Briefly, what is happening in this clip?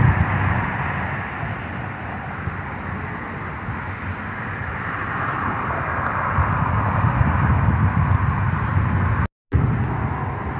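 Jet airliner passing low.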